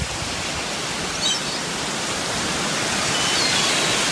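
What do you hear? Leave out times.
Small waves breaking and washing up a sandy beach.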